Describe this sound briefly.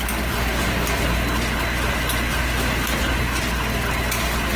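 Automatic bread packing machinery running: a steady mechanical noise with frequent clicks from the conveyors and wrapping mechanism.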